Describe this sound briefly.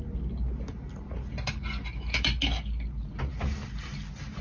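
Metal fork and knife clinking and scraping on a plate while eating, with chewing.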